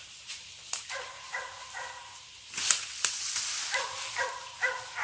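A hunting dog giving short, repeated yelping barks in two quick runs, a few seconds apart, with a brief rustle in the middle.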